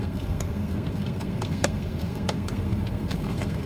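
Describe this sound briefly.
Steady low hum of a ship's engine-room machinery.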